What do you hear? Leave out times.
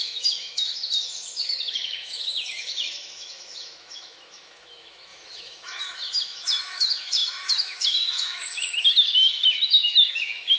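A songbird singing long phrases of rapid, repeated high notes, with short pauses between the phrases.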